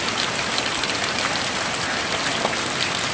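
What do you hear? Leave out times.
Steady rain falling: an even hiss with many sharp individual drop hits.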